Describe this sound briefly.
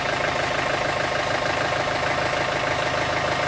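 John Deere 110 backhoe loader's diesel engine idling steadily.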